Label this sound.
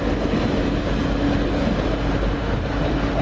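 train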